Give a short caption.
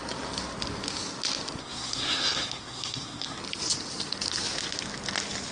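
Burning pile of dry grass and straw crackling, with irregular sharp pops over a faint hiss.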